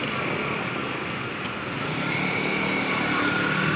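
Street traffic noise with motorcycle engines running steadily, an even hum with no sharp events.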